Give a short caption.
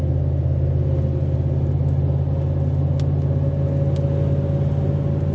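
Car cabin noise while driving on a highway: a loud, steady low rumble of engine and road.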